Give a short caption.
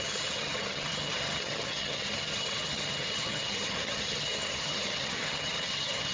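Eurocopter EC135 air-ambulance helicopter running on the ground with its rotor turning, before lift-off. It is a steady, even rotor and engine noise with a constant high whine over it.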